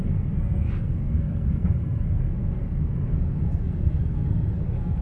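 Steady low rumble inside the cabin of a Boeing 787-8 Dreamliner shortly after takeoff: engine and airflow noise as the airliner climbs.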